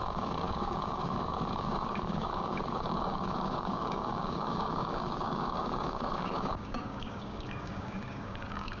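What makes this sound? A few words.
coffee maker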